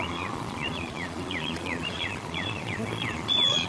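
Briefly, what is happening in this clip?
A flock of hens clucking softly as they feed.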